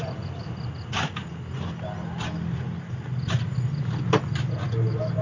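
Steel shovels scraping into a pile of wet sand and pitching it into a wooden truck bed, one sharp scrape roughly every second, the loudest a little after four seconds in.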